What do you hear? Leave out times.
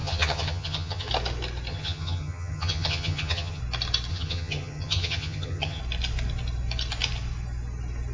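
Computer keyboard typing in irregular bursts of key clicks.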